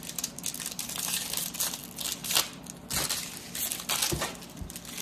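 Foil wrapper of a trading-card pack crinkling and tearing as the pack is ripped open by hand, in a run of short crackles.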